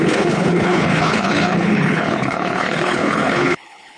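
A motor engine running steadily, stopping suddenly a little before the end.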